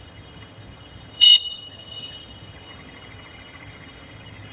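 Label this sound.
whistle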